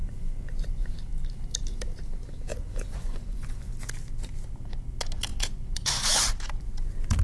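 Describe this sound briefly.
Scattered light clicks and taps of the pump's plastic volute and small screws being handled and fitted.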